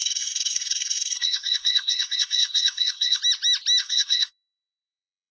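Common linnet singing: a fast, dense trill, then from about a second and a half in a run of about fourteen repeated arched notes, four to five a second, which stop a little over a second before the end.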